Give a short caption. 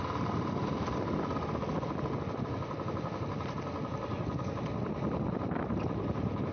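Royal Enfield motorcycle engine running steadily as the bike rides along, with only mild rises and falls in loudness.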